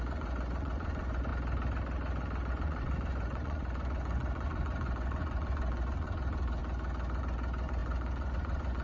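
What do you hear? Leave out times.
Tractor engine running steadily.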